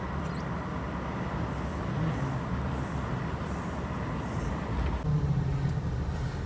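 Car being driven on a road: steady engine and tyre noise.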